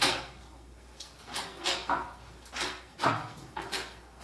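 A series of short, irregular clanks and scrapes, about six in under five seconds, as a 3.5 EcoBoost engine and transmission hanging from a shop crane are shifted and guided down into an early Ford Bronco's chassis.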